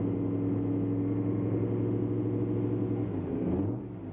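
An engine running at a steady speed. About three seconds in its pitch wavers and falls, and it grows quieter about four seconds in.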